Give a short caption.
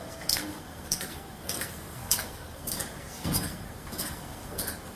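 Color guard marching in step on a hard floor.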